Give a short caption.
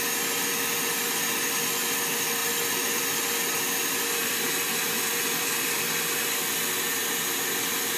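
Diode laser engraver running while it cuts plywood parts: a steady whirring hiss of fans and moving air.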